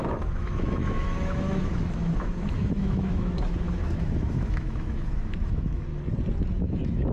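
Racing kart's engine running at low speed as the kart pulls away and rolls on, a steady putter, with wind buffeting the onboard microphone.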